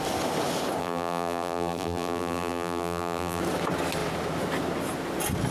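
A motor vehicle engine running steadily, a low even hum, with a couple of sharp clicks a little past three and a half seconds in.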